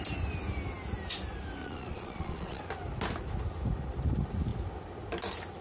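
Kärcher WD1 wet & dry vacuum's motor coasting down after switch-off, a faint falling whine dying away. Four sharp clicks and knocks of plug and cord handling, the loudest near the end.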